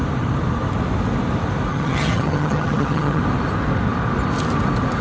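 Road and engine noise inside a moving car's cabin: a steady low rumble, with a couple of faint clicks.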